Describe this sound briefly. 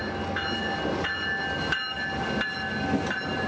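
A New Mexico Rail Runner Express commuter train, diesel locomotive and bilevel cars, rolling past close by: a steady low diesel drone with wheels clicking over the rail joints and steady high ringing tones on top.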